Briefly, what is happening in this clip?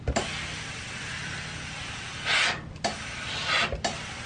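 Steam iron pressing fabric to fuse it.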